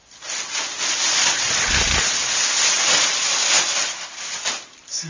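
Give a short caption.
A wooden door shuts with a thud.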